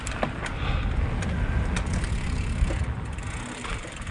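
Steady low wind rumble on the microphone, with a few faint clicks and rattles.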